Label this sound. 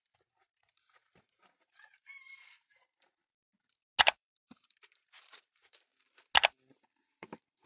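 rooster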